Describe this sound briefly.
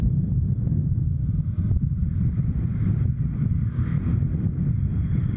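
Wind buffeting the microphone of a camera on a moving motorcycle, over the motorcycle's engine and tyre noise at road speed: a loud, steady low rumble.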